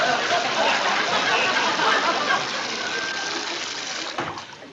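Water running from a kitchen faucet into the sink in a steady stream, fading out about four and a half seconds in.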